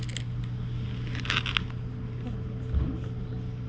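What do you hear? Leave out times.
A hand stroking a cat's fur.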